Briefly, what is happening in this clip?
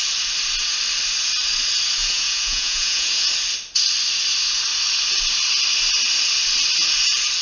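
Tuba TR300 HVLP gravity-feed paint spray gun spraying a pearl coat, its compressed air hissing steadily.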